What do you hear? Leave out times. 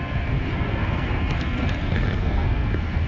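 Steady wind noise over the microphone and road rumble from a road bicycle ridden at race speed.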